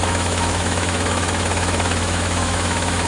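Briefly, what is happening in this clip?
Helicopter in flight: a steady, low drone of rotors and engines that keeps an even level throughout.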